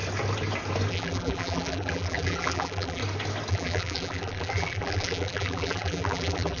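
A steady hiss with a constant low hum, and a few light clicks as a spoon mixes wet ground spices into a paste in a bowl.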